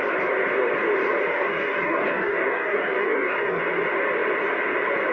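Steady rushing static from a CB radio's speaker as another station keys up on the channel without speaking, trying to break the squelch; it cuts off suddenly near the end.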